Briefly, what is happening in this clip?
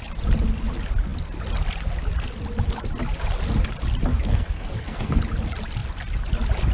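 Wind buffeting the microphone over the rush of water along the hull of a sailing yacht under way, with a few faint knocks.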